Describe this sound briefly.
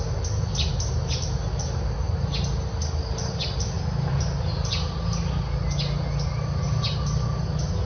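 Outdoor ambience: many short, high bird chirps scattered through, over a steady high insect hum and a low rumble.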